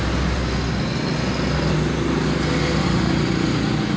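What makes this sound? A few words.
starter motor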